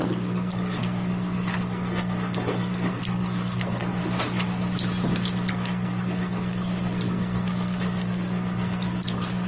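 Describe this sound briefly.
Close-up eating sounds: chewing and scattered small clicks as fingers pick apart fried tilapia, over a steady low hum.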